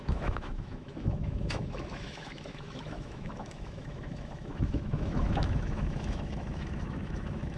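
Wind rumbling on the microphone, with several sharp knocks as a crab pot is hauled up by hand on its rope against the side of an aluminium boat.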